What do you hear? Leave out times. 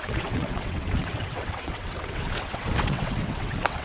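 Wind buffeting the microphone over water lapping against a small fishing boat, with a few faint scattered clicks.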